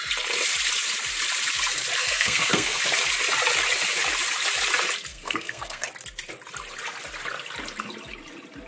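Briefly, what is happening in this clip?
Kitchen tap running into a steel pot in a sink while raw chicken pieces are rinsed and rubbed by hand, water splashing steadily. A few sharp knocks stand out.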